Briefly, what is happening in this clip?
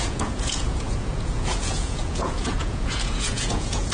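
Paper and book handling: a printed paper insert and a book rustling as they are moved about, with a few light taps and scrapes.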